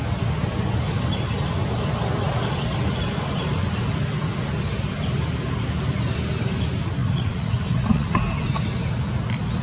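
Steady low rumble of outdoor background noise, with a faint high hiss and a few light clicks near the end.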